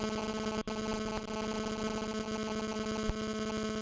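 Loud, steady electrical hum with a buzzy stack of overtones from a PA system, cutting in suddenly. A short low thump about three seconds in.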